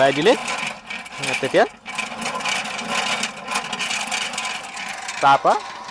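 Hand-cranked honey extractor being turned: its rusty gear drive gives a steady whirring with fast rattling clicks as the comb frames spin inside the galvanised drum, easing off near the end.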